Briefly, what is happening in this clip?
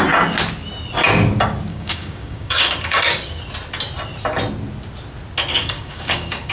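Metal hand tools and suspension hardware clinking and clattering in irregular bursts as a bolt is fitted to fasten the spring to a trailing arm.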